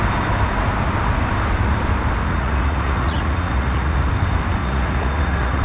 Bolton Hill, Baltimore, MD, 美国 - Train pulling in harmony
Train pulling in behind Fox building
Danielle Hou